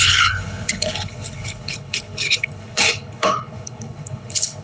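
A metal spatula scrapes and stirs round a pan of thin curry for about half a second. It is followed a little after halfway by two sharp clacks in quick succession, with a few faint ticks.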